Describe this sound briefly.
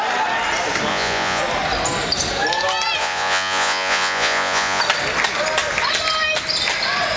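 Basketball game on a hardwood court: the ball bouncing and players moving, with shouted calls from players and onlookers, echoing in a large hall. Several brief high-pitched squeals sound during play.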